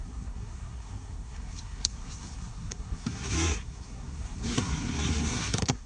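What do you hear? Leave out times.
Cardboard shipping boxes being handled and their packing tape slit with a pocket knife: repeated scrapes and crackles, in clusters, over a steady low rumble of wind on the microphone.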